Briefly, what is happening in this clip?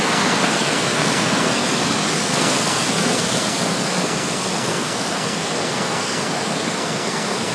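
Waterfall in full flood, a heavy torrent falling down a rock face.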